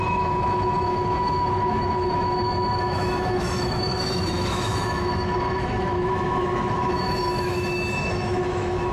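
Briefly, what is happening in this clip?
Freight train of BNSF covered grain hopper cars rolling by on a bridge: a steady low rumble of wheels on rail with several held, high-pitched wheel-squeal tones that come and go.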